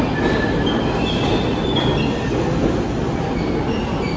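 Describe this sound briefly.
An R68 subway train's cars rumbling past as it slows into the station.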